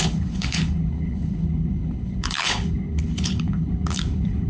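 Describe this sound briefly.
A new smartphone being handled in its plastic protective film: a few short crinkles and rustles.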